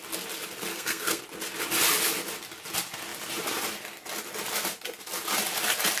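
Tissue paper crinkling and rustling as it is unfolded and pushed aside by hand, in irregular crackly bursts that are loudest about two seconds in.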